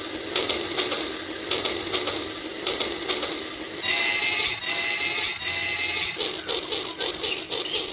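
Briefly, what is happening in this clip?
Battery-powered toy train running on plastic track: the small motor and gearbox whirr and the wheels click and rattle in a rapid, uneven stream.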